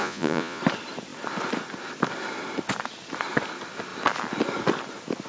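Footsteps on a dirt forest trail littered with dry leaves and twigs, an irregular step every half second or so, with a sharper step just after the start and another near the end.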